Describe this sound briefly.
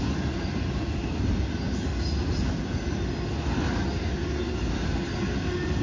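Norfolk Southern intermodal freight train's double-stack container well cars and trailer flatcars rolling past, a loud, steady noise of steel wheels running on the rails.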